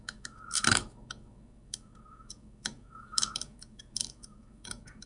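A needle scraping and picking at a brittle dalgona sugar-honeycomb candy, making faint, irregular clicks and scratches.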